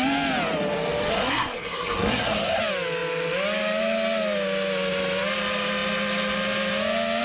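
FPV racing quadcopter's motors and propellers whining as it flies. The pitch jumps up and back down about one and a half seconds in, wobbles again soon after, then holds a fairly even, slightly wavering whine.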